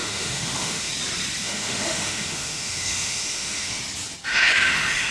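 Steady hiss of background noise, broken about four and a half seconds in by a sudden brief drop and then a short, louder rush of noise.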